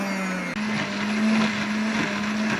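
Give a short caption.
Electric blender (mixer-grinder jar) grinding chopped tomato, coriander and spices into a wet masala paste.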